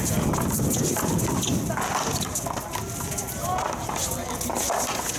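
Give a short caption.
Indistinct talk from players and onlookers, with scattered sharp knocks of the paddleball being hit with paddles and bouncing off the wall and concrete court.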